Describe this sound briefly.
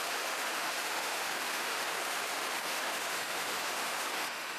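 Chicken frying in hot oil.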